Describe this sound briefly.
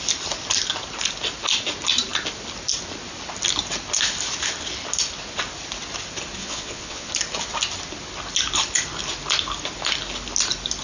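Close-miked chewing and biting of chole bhature, the fried bhatura bread and chickpea curry eaten by hand, with many irregular wet mouth clicks and smacks.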